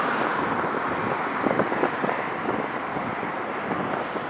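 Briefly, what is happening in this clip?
Highway traffic passing close by, cars whooshing past one after another, with wind buffeting the microphone.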